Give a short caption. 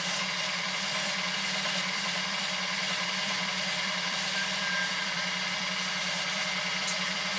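Handheld rotary tool with a sanding drum running at a steady speed, sanding wooden tank-track links: an even motor hum with the rasp of the drum rubbing on the wood.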